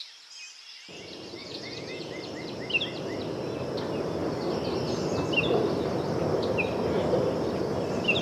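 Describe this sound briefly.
Outdoor garden ambience fading in.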